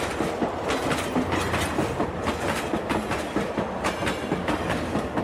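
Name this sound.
train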